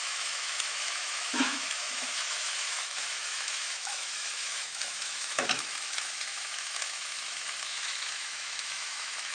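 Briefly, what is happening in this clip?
Brussels sprouts and sliced pork frying in oil in a nonstick pan: a steady sizzling hiss that eases slightly over time.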